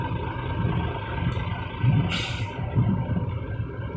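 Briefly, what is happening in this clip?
Heavy truck's diesel engine running, a steady low rumble.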